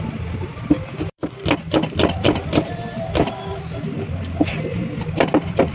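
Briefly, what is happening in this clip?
Serrated kitchen knife chopping red onion on a cutting board.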